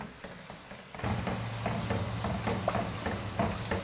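Milk being added to a hot roux of butter, onion and flour in an aluminium saucepan: the sauce sizzles while a silicone spatula stirs and scrapes the pan, with short scraping strokes over a steady hiss. The sizzle gets louder and steadier about a second in, over a low steady hum.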